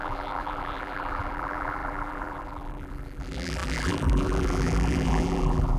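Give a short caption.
Mazda3 1.6-litre turbodiesel engine running at a steady pitch.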